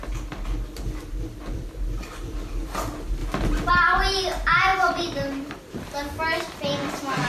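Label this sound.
child voice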